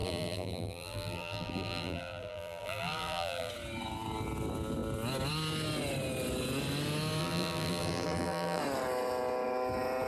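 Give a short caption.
Two-stroke gas engine of a Losi DBXL 1/5-scale RC buggy running under throttle, its pitch rising and falling as it drives over loose gravel.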